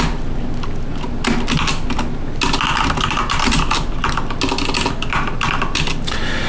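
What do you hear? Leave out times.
Typing on a computer keyboard: quick runs of key clicks broken by short pauses.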